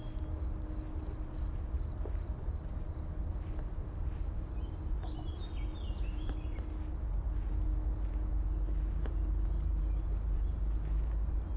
path of seasons, Piramida, Maribor - morning tuning
early solstice morning ambience with crickets, fly, distant traffic, birds, dew on high grass ...